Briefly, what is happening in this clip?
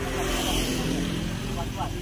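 A motor vehicle passing close by.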